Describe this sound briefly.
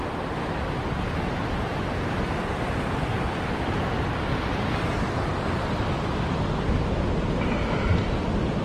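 Steady rushing of water from a whitewater channel, with wind on the microphone.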